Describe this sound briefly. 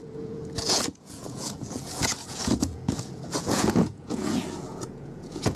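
A cardboard case and the trading-card hobby boxes inside it being handled on a tabletop. Cardboard scrapes against cardboard.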